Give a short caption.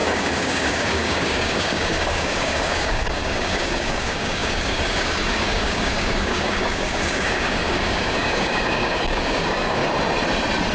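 Freight train of covered hopper cars rolling steadily past, a continuous rumble with steel wheels clicking over the rail joints.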